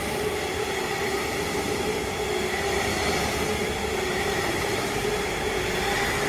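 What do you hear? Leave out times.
Double-deck regional trains running on the main line, heard as steady wheel and rail noise.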